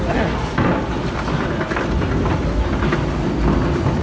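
Steady low rumble of a long Metro station escalator running downward, with a short knock just under a second in.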